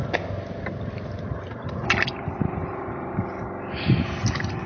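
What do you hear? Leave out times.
A gill net is hauled by hand over the side of a small wooden outrigger boat, with water sloshing against the hull and scattered knocks and scrapes of net and hands on the boat.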